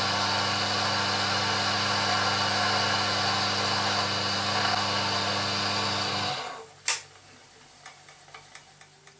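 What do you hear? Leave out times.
Axminster CO micro lathe running.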